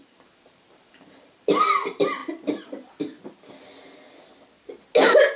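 A woman coughing: a run of short coughs about two seconds in, then two loud coughs near the end.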